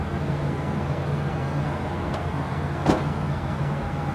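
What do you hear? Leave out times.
Saab 340B's twin General Electric CT7-9B turboprop engines running at low taxi power as the aircraft rolls after landing.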